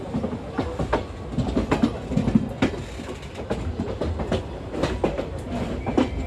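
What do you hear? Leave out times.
ICF passenger coach wheels running over rail joints and points.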